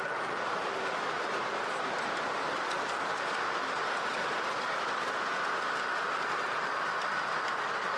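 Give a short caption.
Gauge 0 model trains running on the layout's track, their wheels clattering over the rails, within a steady, even din from the exhibition hall.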